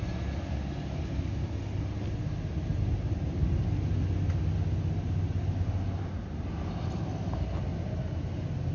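An engine running steadily, a low hum.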